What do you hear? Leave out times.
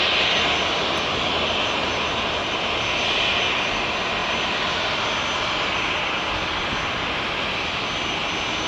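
Jet engines of a taxiing three-engined Dassault Falcon business jet running at idle thrust: a steady jet whine and hiss that swells and eases several times as the aircraft rolls toward and past.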